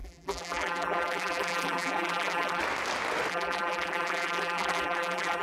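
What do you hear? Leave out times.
Audience applauding.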